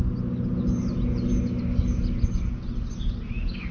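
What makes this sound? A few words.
bird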